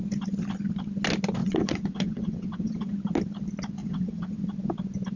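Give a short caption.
Shiny plastic-coated cloth and a small craft doll being handled, giving faint irregular crinkles and rustles with a few sharper clicks. A low steady hum runs underneath.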